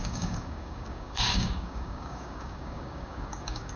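Typing on a computer keyboard: a few soft key clicks at the start, one much louder sharp knock about one and a half seconds in, and a few more soft key clicks near the end.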